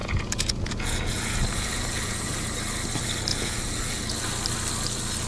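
Spinning reel on a feeder rod being cranked by hand to retrieve line, with a few clicks at first and then a faint, evenly spaced ticking, over a steady low rumble.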